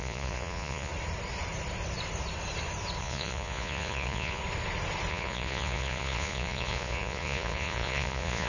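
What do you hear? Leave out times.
A low, fluctuating rumble with faint insect chirping over it.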